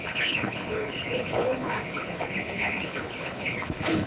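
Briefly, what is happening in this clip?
A large flock of young broiler chickens peeping and chirping steadily.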